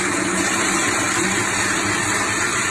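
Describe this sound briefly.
Decen multifunction food processor's blender jug running, blending fruit, milk and ice into a smoothie.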